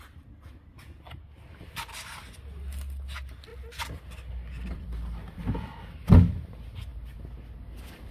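Scattered clicks, knocks and rustling from someone moving about and handling a stripped car body shell, with one loud low thump about six seconds in.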